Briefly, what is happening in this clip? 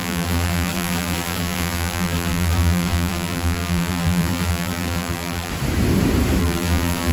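Heavy rain pouring down onto trees and corrugated metal roofs, a steady hiss, with long, low rumbles of thunder rolling through.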